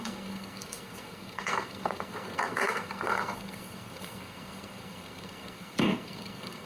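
A vinyl record being handled onto a turntable platter and a clear plastic spindle adapter pressed onto it, giving a short run of rubbing and clattering noises. Near the end there is a single sharp click as the tonearm is handled.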